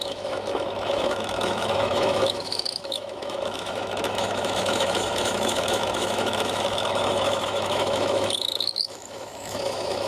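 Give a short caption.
Einhell BT-BD 401 bench drill press running.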